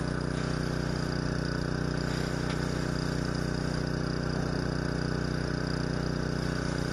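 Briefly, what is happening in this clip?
An engine running steadily at idle, a constant drone.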